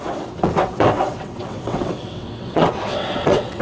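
Skateboard knocking against a carpeted floor during ollie attempts: a few sharp wooden clacks of the tail and wheels hitting down, the loudest about a second in and two close together near the end.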